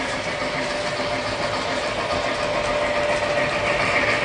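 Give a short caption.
O gauge model trains running on their track.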